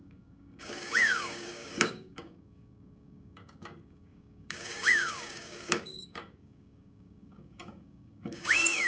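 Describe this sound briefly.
Nitto Kohki brushless electric screwdriver driving four small machine screws one after another. Each run is a motor whine that falls in pitch as the screw runs down and seats, ending in a sharp click. The first two runs peak lower and drop at once.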